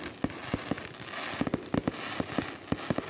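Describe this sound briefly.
Fireworks display: a dense, continuous run of firework bangs, pops and crackles with no break.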